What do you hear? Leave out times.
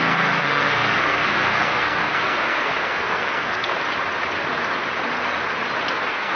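Heavy monsoon rain falling steadily on the ground, puddles and plants.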